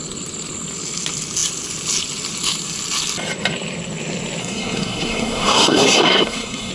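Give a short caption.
Meat frying in a small pan on a portable gas-canister stove.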